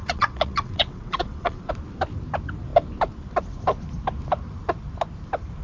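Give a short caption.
Flock of chickens feeding on maggots scattered over bare dirt.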